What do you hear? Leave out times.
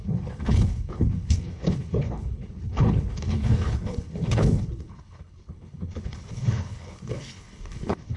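Irregular knocks and thumps of a crab pot and mud crabs being handled on an aluminium boat's carpeted deck.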